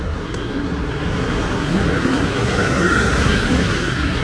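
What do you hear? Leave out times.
Road traffic on a city street at night.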